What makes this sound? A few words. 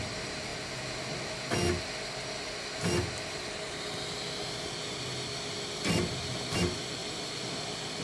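3D printer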